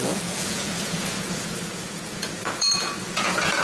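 A single metallic clink on a frying pan, with a brief ringing tone, a little before three seconds in. Then the pan is tossed over a gas burner, and the apple slices and breadcrumbs slide and rustle across it. A steady low hum runs underneath.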